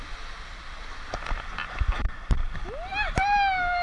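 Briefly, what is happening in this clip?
Inflatable tube running down a waterslide chute in rushing water, with scattered knocks.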